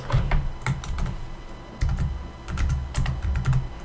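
Computer keyboard typing: an irregular run of keystrokes with a brief lull about halfway through.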